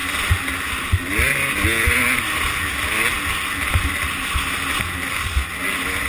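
Two-stroke 250 cc motocross bike engine running as the bike rides, its pitch rising and falling with the throttle, over steady wind hiss and frequent low thumps.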